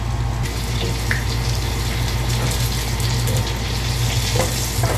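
Breaded chicken cutlet shallow-frying in oil in a pan, a steady sizzle over a low steady hum. Metal tongs lift the cutlet near the end, with a couple of faint clicks.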